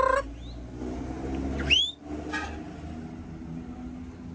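Truck engine running while driving, heard from inside the cab. The end of a loud horn blast cuts off just after the start, and about two seconds in a short rising whistle is followed by a brief dip in the engine sound.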